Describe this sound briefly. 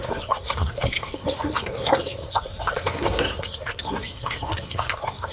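Chickens and chicks calling.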